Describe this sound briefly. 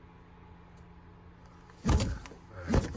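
Male racing pigeon defending its nest box, striking out with its wings.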